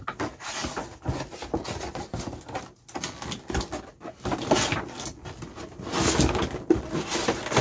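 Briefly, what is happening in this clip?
Cardboard box being opened and its packaging handled: irregular rustling, scraping and sliding of cardboard.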